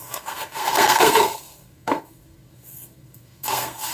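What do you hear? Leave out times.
Metal spoon clicking and scraping against a tin and a ceramic mug while granulated sugar is scooped.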